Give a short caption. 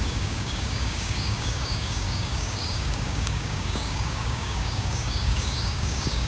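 Outdoor ambience: a steady low background rumble, with a bird calling in repeated runs of short, high chirps.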